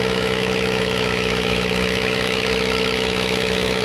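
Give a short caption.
Antique farm tractor's engine running steadily under heavy load as it drags a weight sled in a tractor pull.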